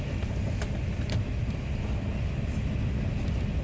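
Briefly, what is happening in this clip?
Steady low rumble of a Thalys TGV high-speed train running at speed, heard inside the passenger coach, with a few faint ticks from the coach.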